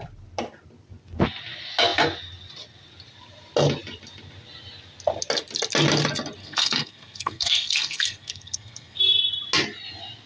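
Chicken curry poured from a metal pan into a pot of simmering rice and vegetables, the liquid splashing in about halfway through. Several sharp knocks and clatters of the pan and spatula against the pot come and go over a faint steady hiss.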